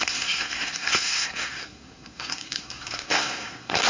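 Packaging being handled in a cardboard shipping box: rustling and crinkling of plastic and wrappers, with a louder burst of crinkling near the end.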